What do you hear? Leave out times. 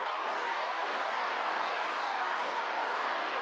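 Shallow woodland river rushing steadily over stones and rocks, a continuous even flow of water.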